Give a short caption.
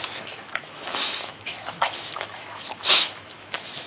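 English bulldog licking its nose and snuffling, with wet licks, smacks and sniffs at irregular intervals.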